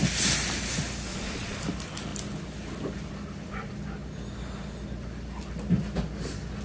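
Dogs whimpering and panting, with a short, louder burst of rustling noise about half a second in.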